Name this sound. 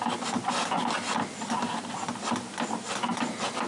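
contact cleaner spray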